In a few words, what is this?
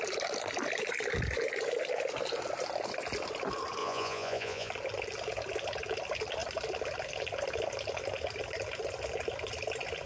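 fountain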